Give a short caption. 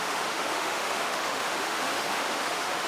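Small mountain waterfall cascading over rock into a pool.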